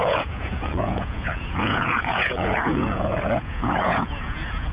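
Staffordshire-type terriers playing rough, giving a string of short barks and yips, about half a dozen, with a little whining between them.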